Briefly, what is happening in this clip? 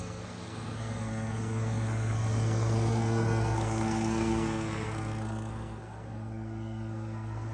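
An Exmark stand-on zero-turn mower's engine runs steadily with its deck blades cutting grass.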